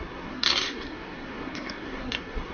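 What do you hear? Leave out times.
Cordless drill motor spun in four short trigger bursts.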